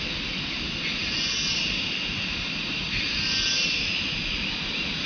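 A chorus of cicadas singing, swelling and fading about every two seconds over a steady high hiss.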